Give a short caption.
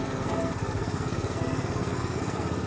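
Motor-driven sugarcane juice machine running steadily, its geared steel rollers crushing sugarcane stalks fed through by hand.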